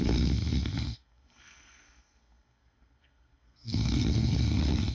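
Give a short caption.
A man snoring in his sleep.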